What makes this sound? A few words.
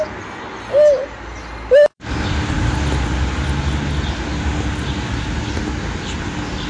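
bird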